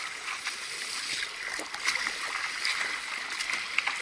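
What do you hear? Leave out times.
Sea water splashing and rushing against a surfski's hull as it is paddled through choppy water, with irregular small splashes throughout.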